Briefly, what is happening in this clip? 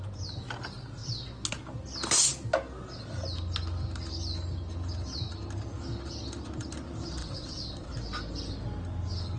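A small bird chirping over and over in short, falling calls.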